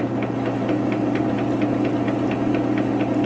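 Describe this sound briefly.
South Bend 13-inch lathe running with a steady hum while a 3/8-inch reamer is fed from the tailstock into the spinning workpiece.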